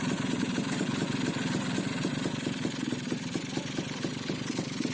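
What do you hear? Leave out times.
Honda HD3 motorcycle's single-cylinder engine, rebuilt at standard bore, running steadily at idle with an even exhaust beat.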